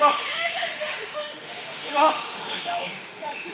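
Children playing and calling out at a distance, with several short shouts and cries scattered through.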